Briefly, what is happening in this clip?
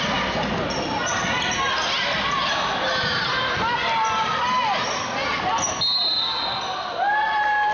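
A basketball bouncing on a hardwood court amid voices of players and spectators, echoing in a large gym.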